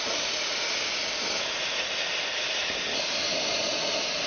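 Handheld plasma cutter cutting steel plate as the torch traces a circular template: a steady, loud hiss of the arc and air jet.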